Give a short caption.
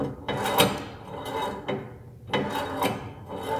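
Go-kart pedal linkage being worked: steel pushrods, rod ends and coil return springs rubbing and clattering.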